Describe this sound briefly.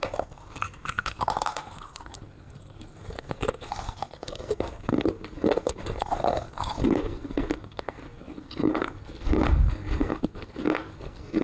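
Close-up biting and chewing of broken baked-clay pieces: repeated sharp crunches and grinding between the teeth.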